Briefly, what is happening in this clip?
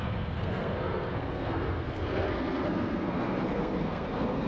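Airplane flying low overhead, its engine drone loud and steady, the pitch sliding slowly down as it passes.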